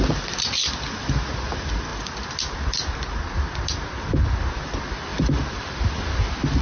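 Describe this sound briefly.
Ratchet crimping tool being handled: a handful of sharp metallic clicks and a few soft knocks as it is picked up and fitted over an Anderson connector crimp pin.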